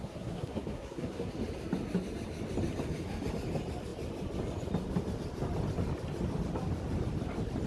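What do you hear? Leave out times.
Narrow-gauge heritage railway carriage running along the track, heard from on board: a steady rumble of wheels on rail with irregular clicks and clacks over the joints.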